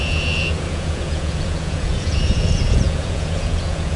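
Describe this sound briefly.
A bird's short, high, down-slurred chirps, repeated irregularly, with a few brief raspier calls mixed in, over a steady low background rumble.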